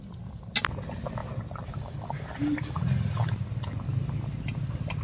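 Metal spatula stirring a simmering fish curry in a metal kadai, with scattered light clicks and scrapes of the spatula against the pan over a low steady rumble.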